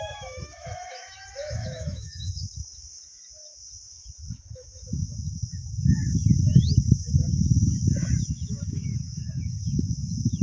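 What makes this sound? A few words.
rooster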